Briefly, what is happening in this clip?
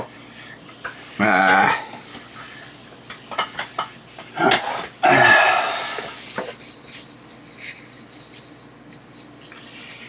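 Small objects being handled on a rubber workbench mat: a few sharp clicks and taps, a rustle of paper tissue, and short wordless vocal sounds in between.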